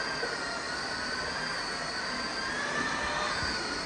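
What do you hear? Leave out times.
Ride-on toy train's electric motor running with a wavering whine as it circles its plastic track, over the steady hiss of a fog machine pumping out fog.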